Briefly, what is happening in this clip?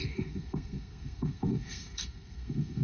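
Ballpoint pen writing on a paper worksheet: a quiet, irregular run of short scratches and taps as the pen strokes form a word.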